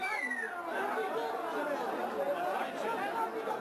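Several voices talking and shouting over one another, a loud, continuous babble from players and spectators at a football match.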